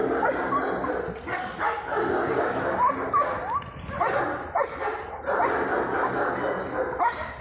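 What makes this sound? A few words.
dog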